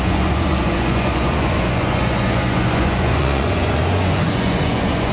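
MAN curtainsider truck's diesel engine running as the truck drives slowly past, with tyre and traffic noise over it. The low engine note changes about halfway through.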